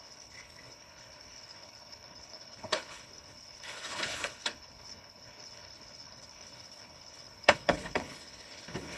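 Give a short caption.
Hollow knocks and clatter of split bamboo pieces being handled and laid onto a bamboo roof frame, in scattered groups.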